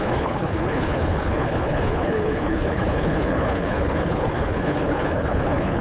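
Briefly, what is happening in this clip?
E-Z-GO electric golf cart driving along, its electric drive giving a steady high whine over the rumble of tyres rolling on concrete.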